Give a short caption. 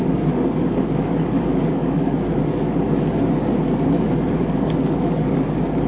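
Steady cabin noise of a jet airliner in flight: an even roar of engines and airflow heard through the fuselage at a window seat.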